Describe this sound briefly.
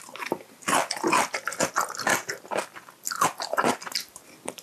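Close-miked chewing of crisp cucumber and onion salad: many crunches and wet mouth clicks.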